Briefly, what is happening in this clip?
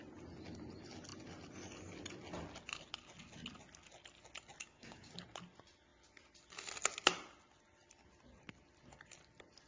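A monkey chewing and biting food close to the microphone: small wet clicks and crunches.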